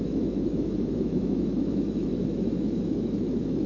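Steady low rumble of a loaded, steam-hauled spoil train on the move, heard from a distance with no distinct exhaust beats.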